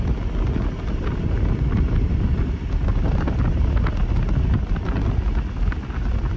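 Gusty wind blowing across the microphone, a steady low buffeting noise.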